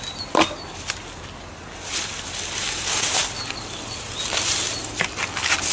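Dead branches being handled and stacked on a wood pile: a sharp knock of wood about half a second in, then rustling through dry twigs and grass, with several more wooden knocks toward the end, the loudest just before it ends.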